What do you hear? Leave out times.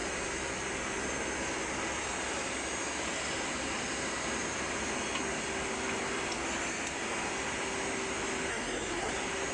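Steady machine noise, an even whoosh with a constant low hum that does not change.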